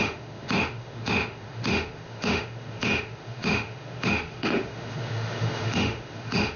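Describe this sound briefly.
Hammer striking a handled top tool set on a red-hot wrought iron bar on the anvil.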